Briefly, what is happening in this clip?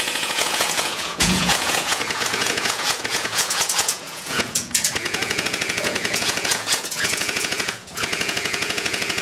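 Airsoft guns firing on full auto in long bursts, each a rapid stream of shots, with brief breaks between bursts.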